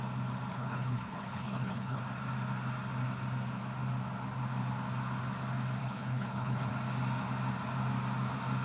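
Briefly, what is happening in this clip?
New Holland CSX7070 combine harvester running steadily while cutting wheat: an even engine and machinery drone with a hiss over it, growing gradually louder as it comes closer.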